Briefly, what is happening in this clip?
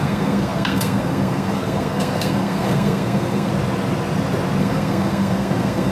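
A steady low machine hum throughout, with a few scattered sharp clinks of a metal ladle against an aluminium pressure cooker as cooked greens are scooped out.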